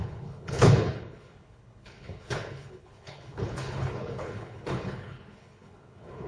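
A heavy thud about half a second in, followed by several lighter knocks and clatters.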